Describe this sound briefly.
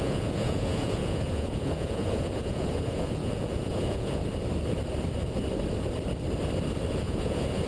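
A 2007 Ford Shelby GT500's supercharged 5.4-litre V8 at a steady cruise on track, mixed with heavy wind and road rumble. The rumble stays steady, with no revving or gear changes.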